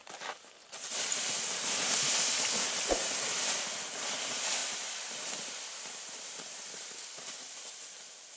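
Water poured onto the hot embers and ash of a campfire, hissing into steam as the fire is put out. The hiss starts suddenly about half a second in and slowly fades away.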